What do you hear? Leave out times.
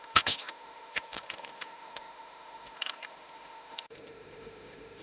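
Small plastic pieces of a Ghost Hand 4x4x4 puzzle cube clicking and tapping as they are handled and fitted onto its core, in scattered, irregular clicks.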